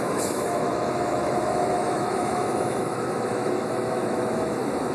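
Inside a 2001 New Flyer C40LF transit bus under way: its Doosan CNG engine running steadily, mixed with road and cabin noise and a faint steady whine.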